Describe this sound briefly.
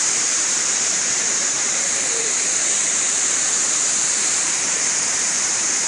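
Waterfall cascading over boulders into a rocky mountain stream: a steady, unbroken rush of falling water.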